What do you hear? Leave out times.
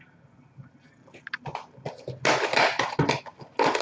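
Card-box packaging being handled and opened.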